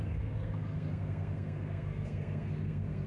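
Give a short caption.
Steady low rumbling hum at an even level.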